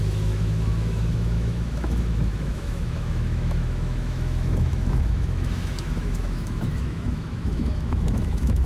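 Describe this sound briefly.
Steady low rumble of a car driving through city streets.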